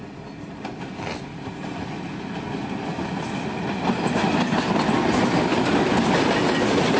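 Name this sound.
freight train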